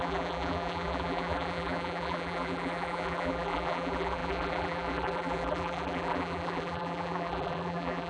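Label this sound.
train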